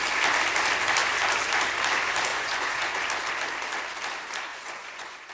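Congregation applauding after a handbell piece: many hands clapping, faint and even, dying away near the end.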